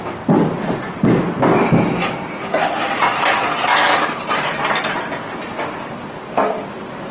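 A run of sharp knocks and clunks from things being handled, four loud ones in the first two seconds, softer knocking and rattling after, and a single knock near the end.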